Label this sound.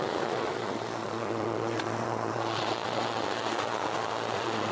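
surf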